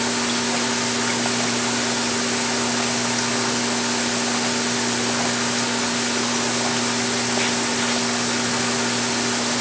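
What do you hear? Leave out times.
Steady low hum and hiss of reef aquarium pumps and circulating water.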